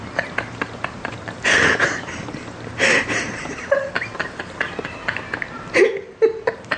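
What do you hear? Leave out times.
Cats giving short meows and chirps while batting at a foxtail grass stalk.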